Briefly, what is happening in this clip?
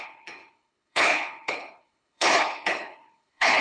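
Hammer blows on the steel steering arm of a VW Mk3's front suspension, knocking the outer tie-rod end's tapered stud loose.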